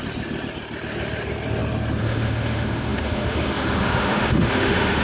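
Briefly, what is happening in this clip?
The Ford Ranger's 3.2 TDCi five-cylinder diesel idling steadily, heard from the cabin with the door open.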